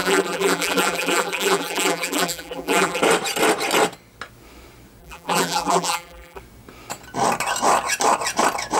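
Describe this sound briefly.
Jeweler's saw (Haymaker saw frame) blade stroked rapidly back and forth against the edge of a metal strip, used like a file to take down the remaining line.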